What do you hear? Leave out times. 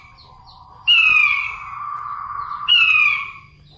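Puyuh batu calling over and over.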